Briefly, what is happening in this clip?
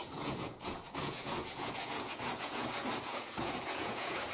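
Hands stirring and spreading dried minnows on metal baking trays: a dry, scratchy rustling and scraping of the fish against each other and the metal.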